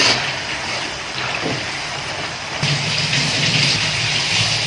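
Batter-coated cauliflower florets deep-frying in hot oil on high flame, fried crisp: a steady sizzle and bubbling. There is a brief louder rush right at the start, and the sizzle grows louder about three seconds in.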